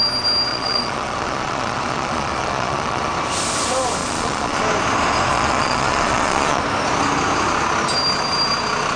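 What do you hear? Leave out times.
Double-decker bus pulling away from the stop, its diesel engine running and growing louder.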